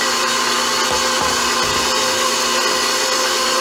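Electric stand mixer running steadily, its flat beater churning thick peanut butter fudge mixture as hot sugar syrup is poured in, with a few light knocks partway through.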